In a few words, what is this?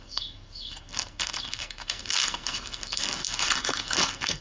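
plastic packaging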